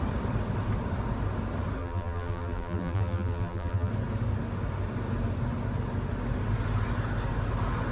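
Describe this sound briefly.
Cabin sound of a classic Chevrolet Chevelle cruising at a steady highway speed. A steady low engine drone runs under tyre and wind noise.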